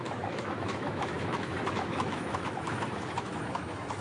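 A crowd on the move: a dense, irregular clatter of sharp steps on a hard street, several clacks a second, over a steady murmur.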